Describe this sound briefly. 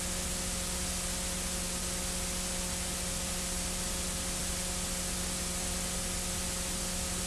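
Steady hiss with a low electrical hum and nothing else: the noise floor of an old, transferred recording.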